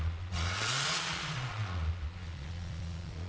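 Nissan Teana 2.0-litre four-cylinder heard through a straight-piped stainless steel Y exhaust with 2-inch piping. The revs are dropping at the start, then one quick blip rises and falls back, and the engine settles to a steady idle.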